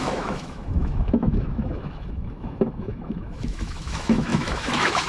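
Wind buffeting the microphone with a low rumble, over small waves washing onto a sandy beach, and a few dull thumps about every second and a half.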